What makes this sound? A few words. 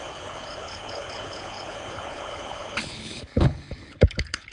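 match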